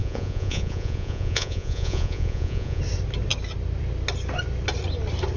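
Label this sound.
pot stirring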